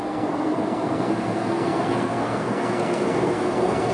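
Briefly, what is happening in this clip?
Hong Kong MTR metro train running through the station without stopping, heard through platform screen doors.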